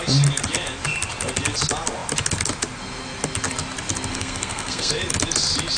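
Computer keyboard typing: a quick, irregular run of key clicks as a short phrase is typed.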